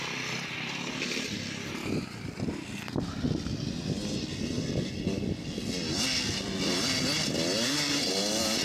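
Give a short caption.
Motocross dirt bikes revving on a dirt track, engine pitch rising and falling over and over as they accelerate and shift.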